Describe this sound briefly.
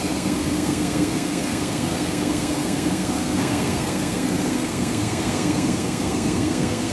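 Palm oil mill machinery running: a loud, steady industrial din with faint constant hums.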